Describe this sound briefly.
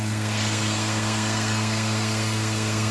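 Long-tail boat's exposed automobile engine running steadily at cruising speed through a short open exhaust stack, a loud even drone that holds its pitch.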